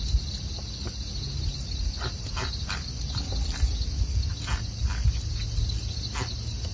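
Night insects chirring in a steady, unbroken high drone, with scattered faint clicks and taps of handling close by.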